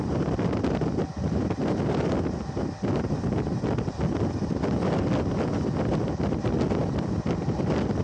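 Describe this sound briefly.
Wind buffeting the microphone out of the window of a moving passenger train, over the steady running noise of the coach's wheels on the track. It is loud throughout.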